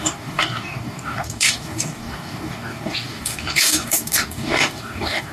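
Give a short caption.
A person eating stir-fried instant noodles with chopsticks: soft chewing with irregular, sharp mouth clicks and smacks, a few louder than the rest.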